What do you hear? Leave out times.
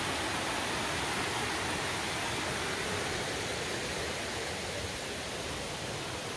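A shallow stream rushing over rocks in a steady rush of water.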